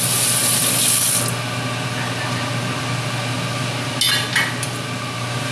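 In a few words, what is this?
kitchen utensils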